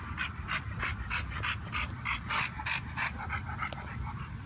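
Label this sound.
dog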